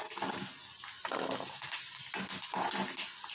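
Steel ladle scraping and clinking against a steel kadai while ridge gourd cubes sizzle in hot oil, stirred and scooped out once they are light brown. The sound cuts out briefly just before the end.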